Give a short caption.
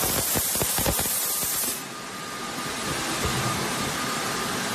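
Automatic plastic vacuum forming machine cycling.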